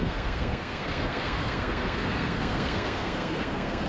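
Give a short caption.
Whitewater rapids rushing loud and steady around a kayak, with spray splashing over the camera.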